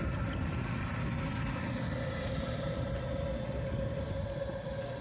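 Wind rumbling on the microphone in gusts, over a steady droning hum.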